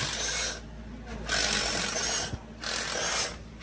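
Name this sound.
power tool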